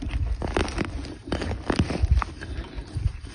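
Stainless steel shovel blade cutting into ground covered in dry pine needles and leaves to dig out a plug, with a few sharp crunches as it goes in.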